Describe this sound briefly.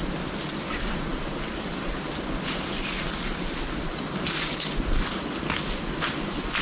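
Steady high-pitched insect drone of forest crickets, with a fainter pulsing trill above it. Scattered soft rustles and clicks come from handling the tarpaulin and rope.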